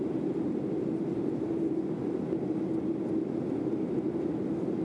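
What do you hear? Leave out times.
Boeing 737-800 in flight, heard from inside the passenger cabin: a steady drone of its CFM56-7B jet engines and the airflow over the fuselage, with a constant low hum throughout.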